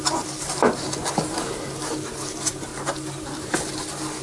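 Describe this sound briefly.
Irregular sharp clicks and light knocks from hands working hemostat clamps and plastic fittings around a coolant tank and its hoses, in two clusters, over a faint steady low hum.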